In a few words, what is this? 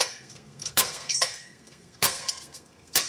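hammer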